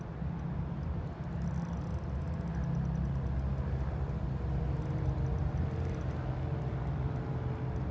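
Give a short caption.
Steady low rumble of outdoor background noise, with no single sound standing out.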